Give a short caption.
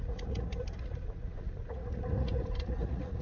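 Mountain bike rolling down a dirt singletrack: steady rumble of tyres and wind on the chest-mounted microphone, with scattered clicks and rattles from the bike.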